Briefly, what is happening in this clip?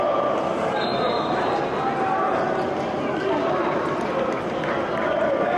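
Indistinct shouting and talking of many men, with thuds of movement, echoing in a large indoor football practice hall, as coaches and players call out during drills. Several brief high-pitched tones sound through it.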